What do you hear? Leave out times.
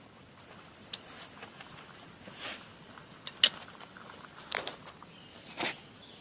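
Small wood campfire crackling, with scattered sharp pops.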